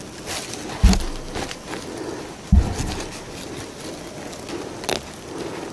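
Fingers and a small pointed digging tool scraping and picking through dry, crumbly soil while a ginseng root is dug out: scattered scratches and soft knocks, with one sharp click about four and a half seconds in.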